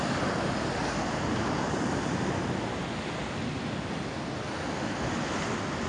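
Atlantic surf: waves breaking and washing up the shore in a steady rush.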